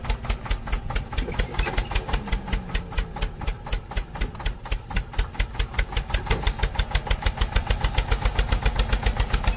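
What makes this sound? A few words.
engine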